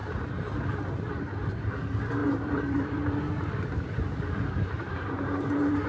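Steady low rumble of wind and road noise, with a faint steady hum that comes in twice, briefly each time.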